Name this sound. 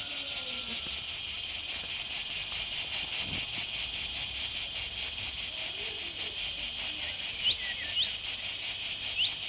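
insects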